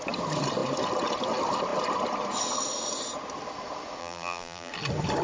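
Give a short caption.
Scuba diver breathing through a regulator underwater.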